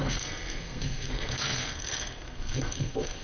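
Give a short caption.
Braided 3/8-inch poly rope being pulled and cinched into a knot by hand on a wooden tabletop: rustling and rubbing of the rope with small clicks.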